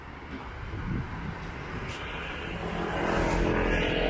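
Motor vehicle engine running with road noise, heard from a moving vehicle; the steady hum grows louder toward the end.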